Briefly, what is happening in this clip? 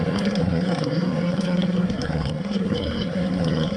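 Mercedes camper van's engine running steadily while driving with a broken exhaust, heard from inside the cab as a loud, even drone; the patched exhaust is leaking.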